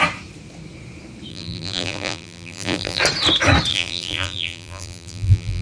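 A dog whining in short, high, falling whimpers, bunched together about halfway through, with a couple of scuffs from its feet on a gravel path.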